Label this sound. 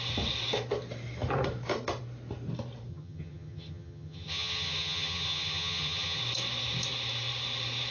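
makeup brush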